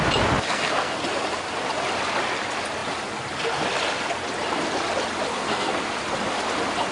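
Sea water rushing and washing past the hull of a sailboat under way, a steady hiss. Wind rumbles on the microphone until it stops abruptly about half a second in.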